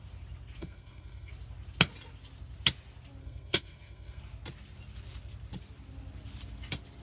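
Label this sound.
digging bar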